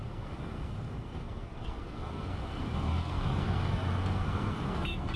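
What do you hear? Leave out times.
Several motorcycle engines and a truck engine running together as vehicles move onto a ferry ramp, a steady dense rumble.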